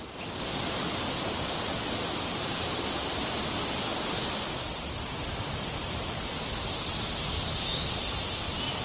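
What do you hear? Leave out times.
Steady outdoor rushing noise of moving river water and wind in the trees.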